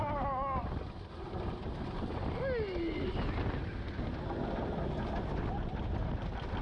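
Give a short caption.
Mammut wooden roller coaster's train running at speed over its wooden track, heard from on board as a loud, steady rumble with heavy wind noise on the microphone.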